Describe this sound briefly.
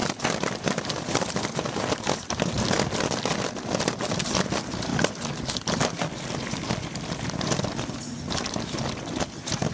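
Mountain bike descending a rough trail: a continuous crunching, rattling clatter of tyres over gravel, stones and roots, with the bike shaking, heard close up from a camera riding on the bike or rider.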